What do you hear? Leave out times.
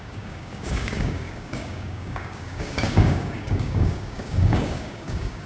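Boxing gloves thudding irregularly as two boxers spar.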